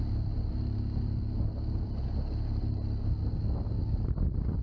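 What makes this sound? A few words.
motorcycle engine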